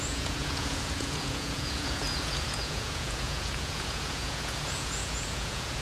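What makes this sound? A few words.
outdoor ambience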